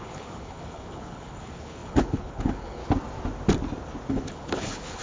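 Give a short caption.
Hands rubbing and scratching a Siberian husky's thick fur.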